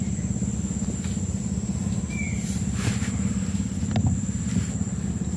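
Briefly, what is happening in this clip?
Insects droning steadily at a high pitch over a steady low hum, with a few sharp knocks.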